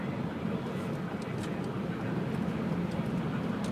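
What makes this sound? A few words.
car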